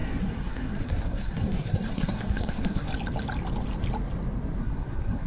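Red wine poured from a glass bottle into a wine glass, gurgling for about three seconds, starting about half a second in, over a low steady hum.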